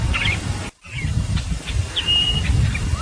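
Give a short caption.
Scarlet-headed blackbird singing.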